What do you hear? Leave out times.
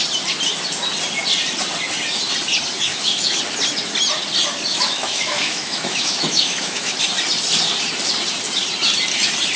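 Birds chirping over outdoor background noise, with many small clicks and rustles.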